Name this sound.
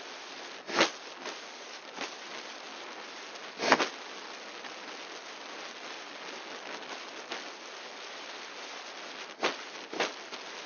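wind noise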